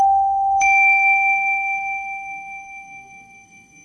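Two struck bell chimes: a lower tone, struck just before, rings on, and a higher tone is struck about a second in. Both fade slowly with a wavering ring until they die away near the end.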